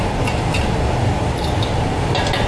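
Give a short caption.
Scattered light metallic clicks and clinks of steel cylinder head bolts being handled and set in place by hand, over a steady low background hum.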